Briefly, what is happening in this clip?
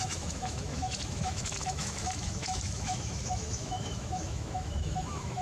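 Outdoor woodland ambience.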